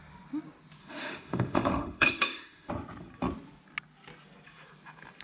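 Cutlery knocking and scraping on a dish: a cluster of knocks in the middle with one brief ringing clink, then a few single taps.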